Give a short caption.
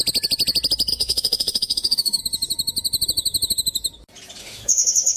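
Montage of calls from several songbird species, made as rapid-fire 'tembakan' training material.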